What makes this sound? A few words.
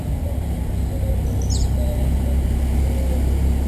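bird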